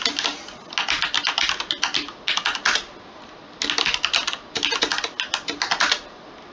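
Typing on a computer keyboard: quick runs of key clicks broken by short pauses, stopping about five and a half seconds in.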